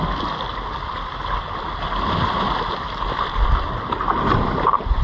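Steady wash of sea water with wind on the microphone, and a few low bumps near the end.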